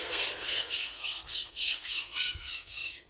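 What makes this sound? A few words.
knife sharpening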